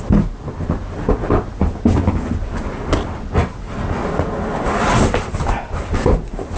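Cardboard shipping box and packaging being handled and pulled open: irregular knocks and thuds with scraping and rustling of cardboard, a longer scraping rustle about four and a half seconds in.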